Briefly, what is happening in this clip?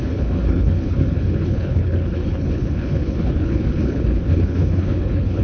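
Steady low rumble of a moving car.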